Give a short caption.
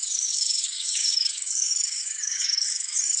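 European greenfinch nestlings begging while being fed.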